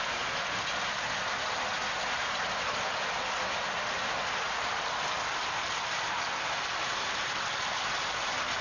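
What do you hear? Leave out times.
Steady, even hiss of falling water.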